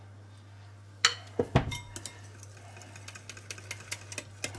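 A few knocks about a second in, then a metal wire whisk ticking lightly against a small glass bowl, several ticks a second and quickening near the end, as dissolved gelatin is whisked with a little of the dulce de leche and yogurt mixture to temper it.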